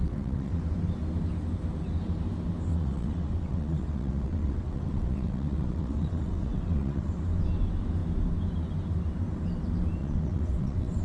Bird Table, Cloughinnea Road, Forkhill, South Armagh. World Listening Day. WLD
Newry and Mourne, UK, 9 March